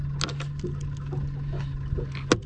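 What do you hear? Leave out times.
A steady low hum from a small boat's motor, with scattered light clicks and knocks as a small speckled trout is unhooked and handled by hand.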